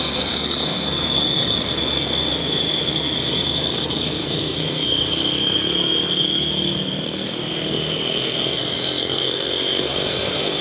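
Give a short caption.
Heavy Hino 500 truck diesel engines running steadily under load on a steep climb.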